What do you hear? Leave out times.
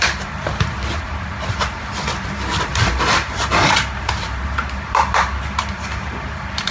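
Paper rustling and crinkling as instruction sheets are handled and put aside, with scattered light clicks and knocks from handling the box contents.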